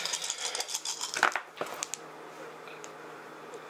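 A handful of six-sided dice rolled onto a table, clattering for about a second and a half, then a few last clicks as they settle.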